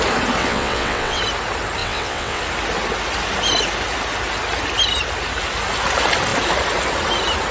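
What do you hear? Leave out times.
Steady rushing water, like waves or a stream in a nature ambience track, with a few faint high chirps.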